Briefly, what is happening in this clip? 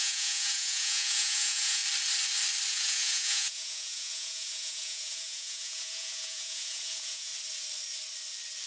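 Angle grinder with a sanding disc grinding rust off an iron scissors blade: a steady motor whine under a hissing grind.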